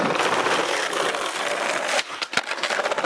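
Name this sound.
skateboard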